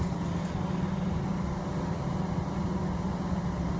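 Interior of a moving city bus: steady engine drone and road rumble with a constant low hum.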